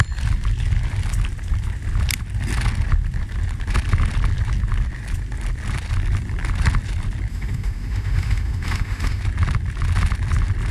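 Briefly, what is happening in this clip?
Bicycle rolling along a gravel trail: wind buffeting the microphone as a steady low rumble, with scattered clicks and crunches from the tyres on the gravel.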